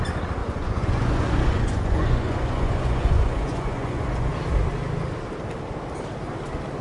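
A motorbike engine running close by, with a steady low rumble and street noise, and voices faint in the background.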